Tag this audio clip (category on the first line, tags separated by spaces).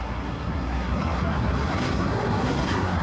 Sound effects > Vehicles
bus engine vehicle